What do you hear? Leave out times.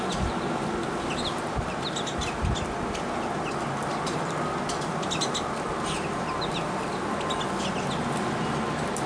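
Small finches, pine siskins and goldfinches, giving short, high chirps again and again over a steady low background hum.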